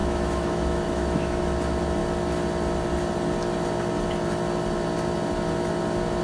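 Steady machine hum with several constant tones, holding level throughout without change.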